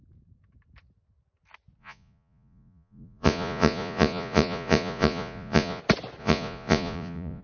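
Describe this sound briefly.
WBP Jack 7.62×39 AK-pattern rifle fired semi-automatically: two single shots.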